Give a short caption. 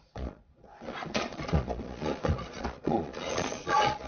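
Cardboard box flaps and plastic packing wrap being handled as the box is unpacked.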